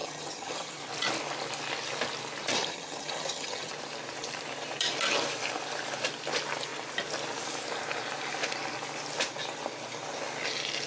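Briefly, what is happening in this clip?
A metal slotted spoon scrapes and knocks in a pan as shredded cheese, sauce and fettuccine are stirred together. A run of rapid scrapes comes first.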